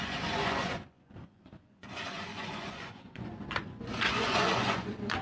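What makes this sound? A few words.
ash scraping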